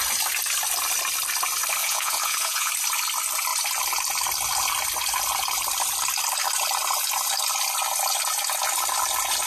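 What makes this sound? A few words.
creek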